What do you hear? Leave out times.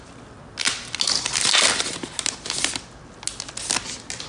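A foil trading-card pack wrapper being torn open.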